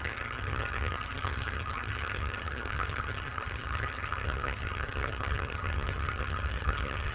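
Steady low hum and hiss from a night-vision security camera's microphone, with faint scattered ticks.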